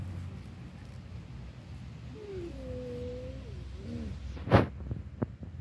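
A baby's soft wordless vocalising, a sliding, then held and wavering note lasting about two seconds. It is followed by a single sharp knock, louder than the voice, and a few light clicks.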